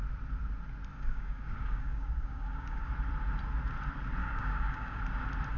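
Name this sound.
skiing wind noise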